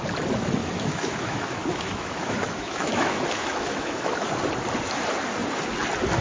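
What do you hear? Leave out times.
Small waves lapping against a rocky shore.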